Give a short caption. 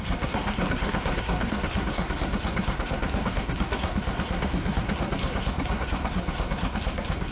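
Steam traction engine working on the belt: a fast, steady rhythm of exhaust beats with steam hissing.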